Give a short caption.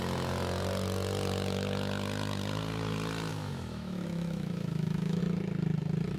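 Quad bike (ATV) engine running and revving, its pitch rising and falling several times as the throttle opens and closes.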